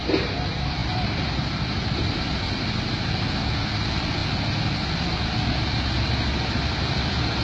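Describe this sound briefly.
Heavy truck engine running steadily, growing a little louder as the truck creeps closer.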